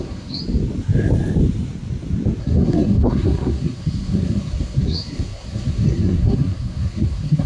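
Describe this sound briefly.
Wind buffeting the microphone in uneven gusts.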